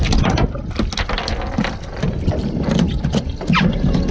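Small boat rocking on choppy water: a low wind rumble and water slapping the hull, with scattered sharp knocks and clicks on the boat.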